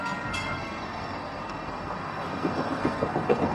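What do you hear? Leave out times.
Double-stack container well cars rolling past close by: a steady rumble of wheels on rail with repeated clicks as wheels cross rail joints.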